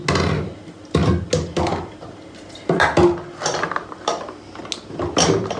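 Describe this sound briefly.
Aerosol spray can and plastic bottles being picked up and set down on a stone bathroom countertop and a plastic toiletry caddy being moved: a string of knocks, clatters and scrapes, about eight in all.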